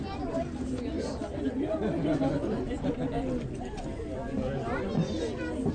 Timegun at the Roundhouse, Fremantle
Timegun sounding at the Roundhouse